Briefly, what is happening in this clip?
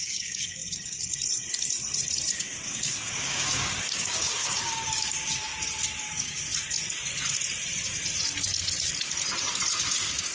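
Running water splashing over a paint brush and a stone surface as hands rub and rinse the bristles, with dripping and spattering.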